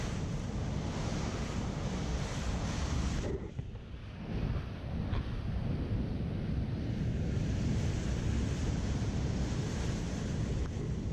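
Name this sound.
wind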